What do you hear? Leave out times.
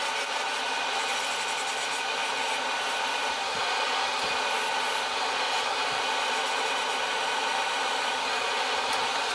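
Workshop dust extraction and a small Axminster woodturning lathe running steadily, with a turning tool cutting a small wooden wheel blank.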